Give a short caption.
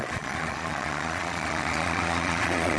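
A large diesel engine running steadily with a constant pitch.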